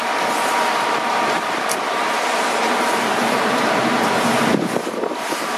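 Steady wind and machinery noise aboard a coastal ship under way: a rushing haze over a low hum, with a thin steady high tone running through it.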